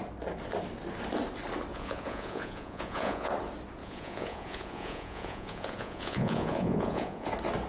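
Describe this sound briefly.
Plastic packing tape and cardboard being torn and peeled by hand off a long parcel, in uneven rips and crinkles, some sharper than others.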